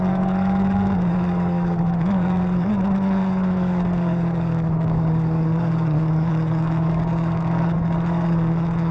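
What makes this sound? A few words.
motorcycle engine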